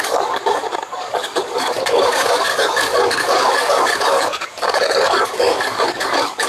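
Rapid, continuous scratching of a small metal pick against a fishing reel's metal spool as salt deposits are scraped off, with a brief pause about four and a half seconds in.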